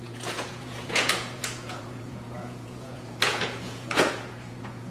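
Plastic snack packets and tissue paper crinkling and rustling as snacks are handled and pulled from a box, in several short spells, the loudest about a second in and again between three and four seconds in.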